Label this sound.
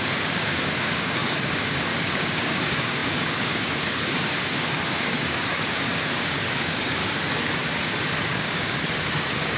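noise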